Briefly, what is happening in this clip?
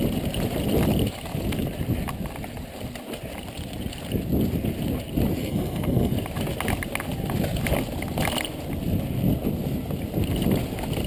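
Wind buffeting the microphone while a mountain bike is ridden along a dirt trail, with frequent clicks and knocks of the bike rattling over the ground.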